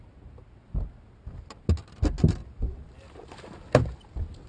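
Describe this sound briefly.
Irregular thumps and knocks on a bass boat's deck.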